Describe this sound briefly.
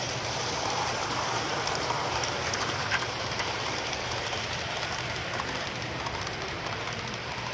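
HO scale model freight train rolling past on its track: a steady whir of metal wheels on the rails.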